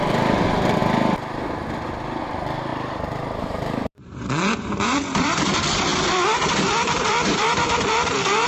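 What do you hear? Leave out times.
Riding lawn mower engine running hard under load, its pitch rising and falling, as the mower bogs in deep mud with its rear tire spinning. The sound breaks off abruptly at a few points.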